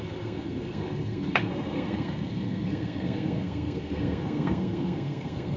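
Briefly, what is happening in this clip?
Fritter batter frying in hot oil in a non-stick wok.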